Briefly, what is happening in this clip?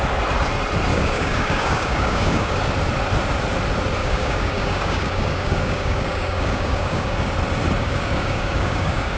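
BMW F800 GSA motorcycle's parallel-twin engine running as it rides.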